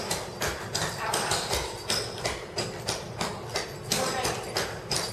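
Clogging taps striking a wooden floor in a steady dance rhythm, about three to four sharp taps a second.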